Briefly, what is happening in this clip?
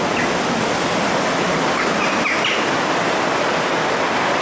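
Steady outdoor background hiss.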